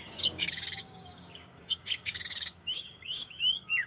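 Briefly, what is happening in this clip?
Caged hill blue flycatcher (tledekan gunung) singing vigorously.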